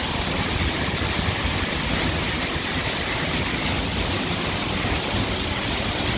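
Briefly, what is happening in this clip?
Waterfall rushing: a loud, steady hiss of falling water heard up close, from the trail behind the curtain of the falls.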